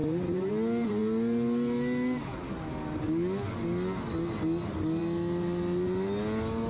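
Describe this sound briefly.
2006 Arctic Cat M7 snowmobile's Suzuki 700 two-stroke twin engine running under way, revving up and easing off again and again, with steady stretches of even throttle between.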